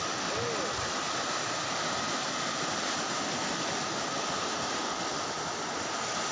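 Sea surf breaking and washing up a flat sandy beach: a steady hiss of waves and foam.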